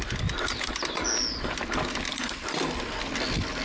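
Mountain bike going over a rocky trail: irregular knocks and clicks of tyres and frame on rock over a low rumble. A short high chirp falls in pitch a little over half a second in.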